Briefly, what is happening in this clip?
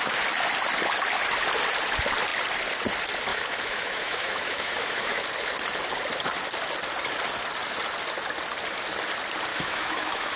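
Shallow stream of water running over a muddy track, a steady rushing.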